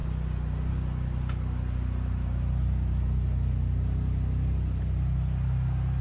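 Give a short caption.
Off-road vehicle engine running steadily under load while driving through deep swamp water, with water washing around the vehicle and into the footwell.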